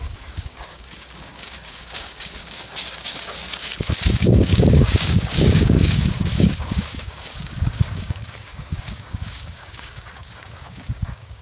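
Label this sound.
horse hooves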